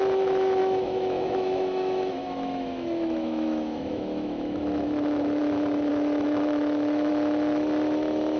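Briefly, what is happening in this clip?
1964 Ford Mustang race car's 289 Windsor V8 running hard on track, heard inside the cabin.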